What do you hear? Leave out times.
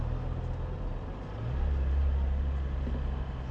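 Low rumble of a car driving slowly, picked up by a camera mounted on the car.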